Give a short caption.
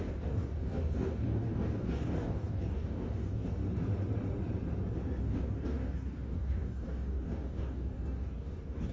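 An LM-99AVN tram heard from inside the car while running along the track.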